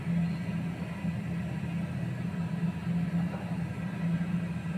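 Steady low hum of a running machine that swells slightly every second or so, over a constant background hiss.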